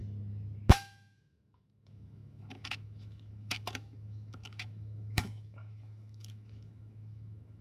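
A single sharp air-rifle shot about half a second in, with a brief ringing tone after it. A run of smaller clicks and knocks follows, the last sharp one about five seconds in.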